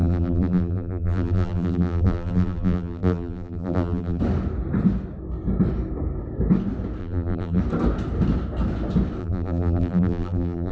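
Tram running along the track, heard from inside the car: a steady low rumble with the wheels knocking over rail joints about once a second.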